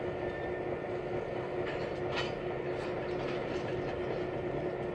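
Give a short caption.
Two EMD SD9 diesel locomotives, each with a V16 two-stroke 567 engine, running as they slowly pull a string of tank cars, with a steady drone and the rumble of wheels on rail.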